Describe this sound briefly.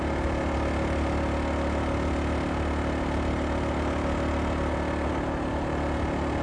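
Yamaha XT225 Serow's single-cylinder four-stroke engine running at a steady cruising speed while the bike is ridden, its note holding even throughout.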